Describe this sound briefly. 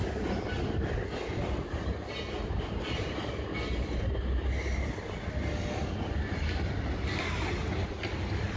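Steady low rumble of outdoor background noise, with faint scattered clicks and hiss.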